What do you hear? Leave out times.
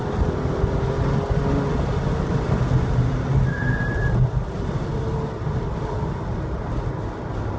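Porsche 911 Targa's flat-six engine heard from inside the car on track. It revs up several times as the car accelerates out of corners.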